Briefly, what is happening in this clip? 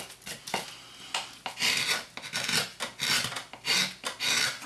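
Small hand gouge carving a woodcut block.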